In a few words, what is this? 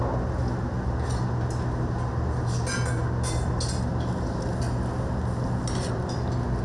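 dishes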